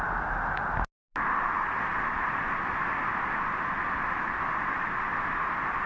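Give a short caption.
Floodwater rushing down a street in a muddy torrent.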